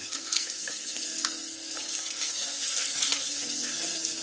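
A steady hiss with a few light clicks as fried fish are picked off a metal tray onto a plate.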